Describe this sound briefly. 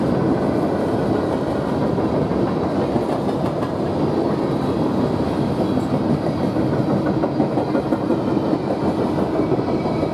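Mixed freight train cars (boxcars, tank cars, covered hoppers) rolling past: a steady rumble of steel wheels on the rails.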